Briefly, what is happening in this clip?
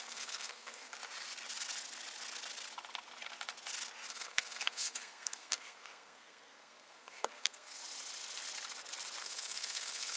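Cleaner being rubbed onto a small brass plate, the tender deck of a brass model locomotive, to lift tarnish.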